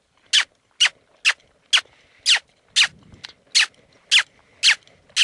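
A person smooching: short kissing sounds made with the lips, repeated about twice a second, about a dozen in all. They are a voice cue urging a trotting horse to move up into the lope.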